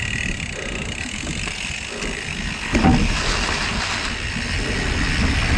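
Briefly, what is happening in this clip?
Mountain bike rolling along a dirt forest trail, with tyre rumble and wind buffeting the microphone.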